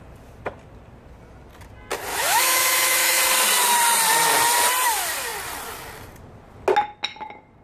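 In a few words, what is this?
chainsaw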